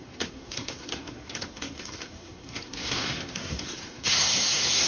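Hairspray sprayed from a can in one steady hiss lasting under a second, about four seconds in, set at the root of a section of hair held up while it is teased. Before it, faint scratchy strokes of a teasing comb backcombing the hair.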